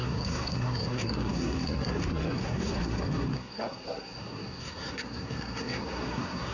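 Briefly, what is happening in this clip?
Cricket chirping in a steady, high, finely pulsed trill.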